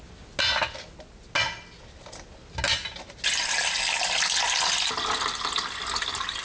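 Three sharp knocks as dried anchovies and kelp are dropped into an enamel pot, then a steady stream of rice-washing water poured into the pot for about four seconds, filling it.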